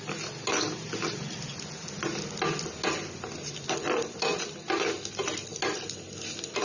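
Steel spoon scraping and stirring cashews and dry coconut pieces as they fry in ghee in a kadai, over a faint sizzle. The irregular sharp scrapes start about half a second in, several a second.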